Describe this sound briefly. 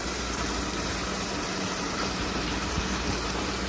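Oil and masala sizzling and bubbling steadily in a pressure cooker.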